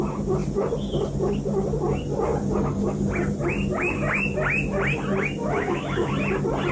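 Guinea pig squeaking: a run of short rising squeaks, several a second, loudest about halfway through, over a steady low hum.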